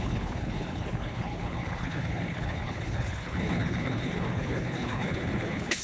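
Idling diesel engines of parked semi-trucks and a coach bus, a steady low rumble, with a short hiss about five and a half seconds in.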